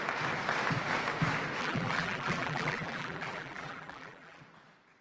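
Large concert audience applauding, a dense patter of many hands clapping, fading out to silence near the end.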